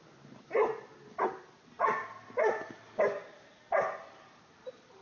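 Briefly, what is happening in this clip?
Puppy barking: one bark.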